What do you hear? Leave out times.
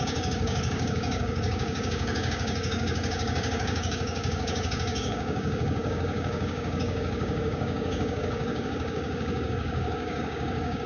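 Electrolux Turbo 15 kg top-loading washing machine spinning its basket at speed: a steady motor hum and whir.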